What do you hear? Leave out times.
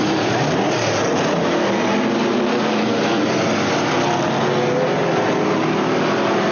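A pack of Pro Stock dirt-track race cars running at racing speed, several engines at once, their pitch rising and falling as the cars lift and accelerate.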